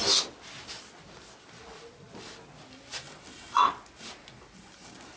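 Cord rustling and wooden parts of a Chilote loom being handled as the warp is tied tight: a short rustle at the start and a single sharp wooden knock with a brief ring a little under four seconds in.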